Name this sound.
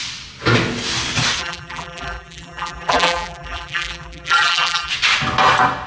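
air blow gun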